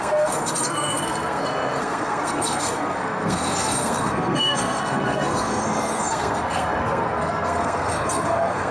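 Bombardier Flexity Outlook low-floor streetcar rolling slowly around a tight loop curve, a steady wheel-on-rail rolling noise broken by sharp clicks and clinks from the wheels and track, loudest about half a second in and again around three and a half to four and a half seconds in.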